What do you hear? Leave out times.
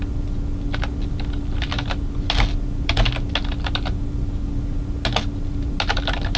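Typing on a computer keyboard.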